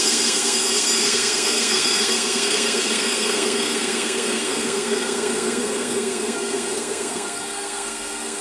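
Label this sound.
metal lathe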